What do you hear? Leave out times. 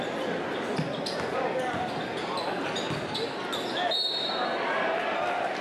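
Basketball game sound in a reverberant gym: a ball bouncing on the hardwood court and shoes squeaking, over the crowd's steady chatter and shouts.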